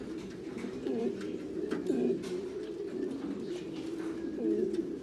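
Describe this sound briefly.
Buchon Gaditano pouter pigeons cooing, many overlapping into a continuous low warbling chorus, with a few faint clicks.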